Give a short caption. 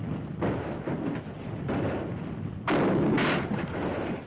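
Battle gunfire.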